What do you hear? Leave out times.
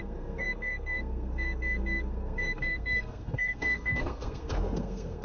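Reversing beeps in the cab of a pickup truck reversing.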